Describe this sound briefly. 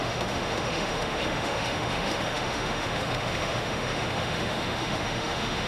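Model train passenger cars rolling along the track.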